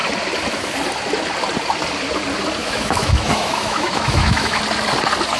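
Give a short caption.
Shallow forest stream trickling and splashing over rock ledges, a steady rush of water. A few short knocks stand out at intervals.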